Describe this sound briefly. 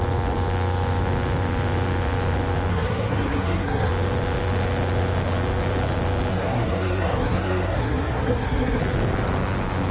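Engine and propeller of a self-launching motor glider, mounted on a raised pylon behind the cockpit, running steadily as the glider moves along the airfield under its own power.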